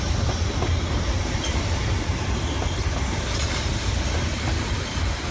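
Steam train rolling along the track: a steady low rumble, with one sharp click a little past halfway.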